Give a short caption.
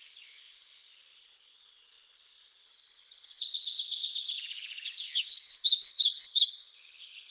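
Birdsong.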